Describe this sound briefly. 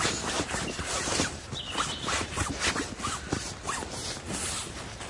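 A camouflage sleeping mat being rolled up by hand.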